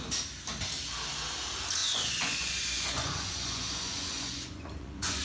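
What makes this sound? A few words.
screen printer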